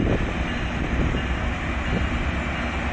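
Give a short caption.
MARC commuter train rolling slowly along the track: a steady low rumble of wheels and running gear.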